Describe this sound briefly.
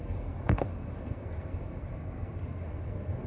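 Steady low road and engine noise inside a slowly moving car.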